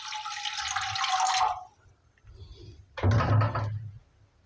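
Water poured in a stream into an empty nonstick kadai (wok), splashing steadily and stopping a little under two seconds in. About a second later comes a brief clunk.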